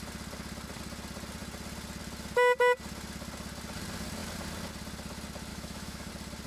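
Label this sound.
motorcycle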